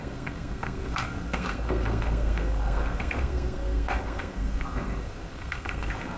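Computer keyboard keystrokes: a scattered run of quick key clicks, thickest in the middle, over a steady low electrical hum.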